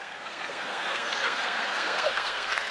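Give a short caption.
Stand-up comedy audience laughing and applauding, a dense, steady wash of clapping and laughter that swells slightly.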